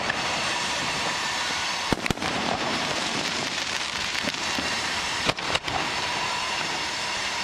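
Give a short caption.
Aerial fireworks display.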